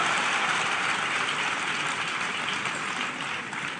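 Large audience applauding, loudest at the start and slowly dying away.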